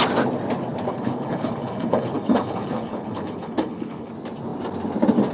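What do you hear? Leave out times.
Truck on the move.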